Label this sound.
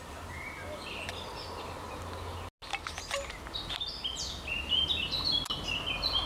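bird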